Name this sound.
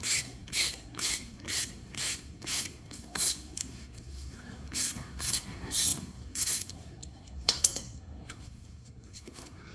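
ratchet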